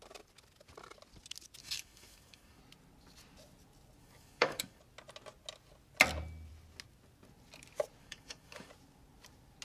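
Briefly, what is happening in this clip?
Irregular light clicks, taps and rattles of hand tools and engine parts being handled while the ignition coil packs and their wiring are refitted.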